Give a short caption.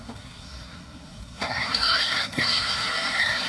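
Power Wheels Dune Racer's electric drive motors and gearboxes whining as the ride-on toy drives across grass at low speed, the pitch wavering with the ground.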